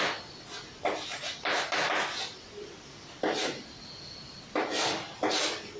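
Chalk scraping on a chalkboard as words are written and lines drawn: a series of short scratchy strokes with pauses between them.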